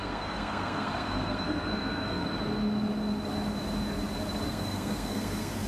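Variobahn light-rail tram pulling in alongside the platform: electric drive hum and wheels rolling on the rails, with a high steady whine that fades out about three seconds in.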